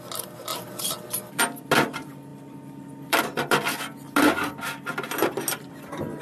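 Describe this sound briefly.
Steel pieces clinking and knocking against a steel-plate workbench as a square bar and a short pipe section are set down and shifted, each knock ringing briefly.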